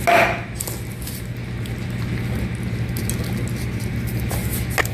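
Kitchen utensils and dishes knocking as vegetables are put into a cast-iron skillet: one sharp knock about half a second in and two more near the end, over a low steady hum.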